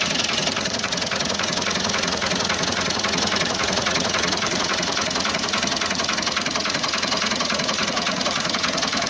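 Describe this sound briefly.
Ford 4600 tractor's three-cylinder diesel engine idling steadily, with an even, regular diesel knock.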